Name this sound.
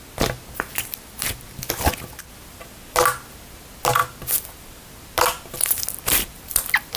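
slime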